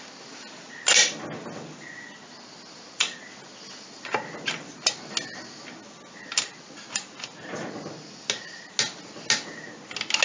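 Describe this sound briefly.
Steel gears, shafts and collars of a lathe apron gearbox being fitted together by hand: scattered sharp metal clicks and clinks.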